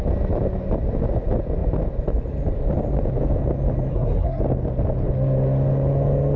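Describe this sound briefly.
Race car engine heard from inside the cockpit under hard acceleration, the revs climbing and dropping sharply at each upshift.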